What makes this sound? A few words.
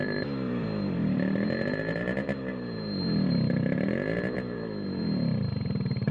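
motorcycle exhaust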